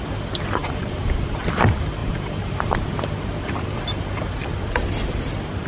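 Campfire crackling: a few sharp, scattered pops, the loudest about one and a half seconds in, over a faint steady background.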